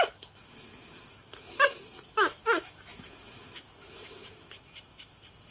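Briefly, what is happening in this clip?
Newborn puppies, about ten days old, squeaking and whimpering.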